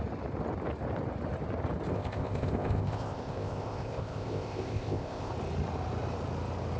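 Open-cab side-by-side utility vehicle being driven at a steady pace: a low, even engine rumble with road and wind noise.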